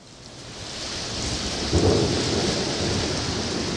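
Steady rain, fading in over the first second or so, with a low rumble of thunder about two seconds in.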